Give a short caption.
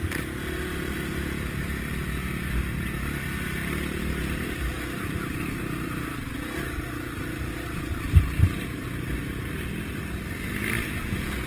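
Dual-sport motorcycle engine running steadily on a dirt trail, heard from the bike itself, mixed with wind and tyre noise.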